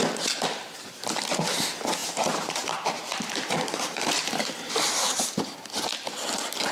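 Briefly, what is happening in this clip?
Box cutter slicing through packing tape on a cardboard box.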